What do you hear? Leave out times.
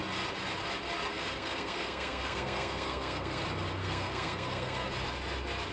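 Switch-N-Go hydraulic hoist on a Hino 195 truck working steadily, the truck's diesel engine and hydraulic pump running under load as the hoist arm pulls a steel roll-off dumpster up off the ground.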